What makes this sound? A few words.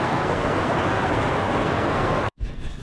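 rain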